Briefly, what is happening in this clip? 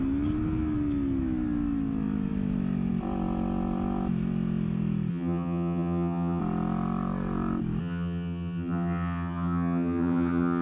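Kawasaki Ninja 400's parallel-twin engine revving up and down over and over as the bike rides a tight track, with a few abrupt steps in pitch at gear changes.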